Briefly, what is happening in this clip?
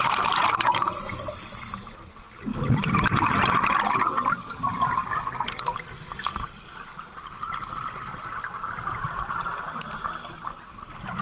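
A scuba diver breathing underwater through a regulator.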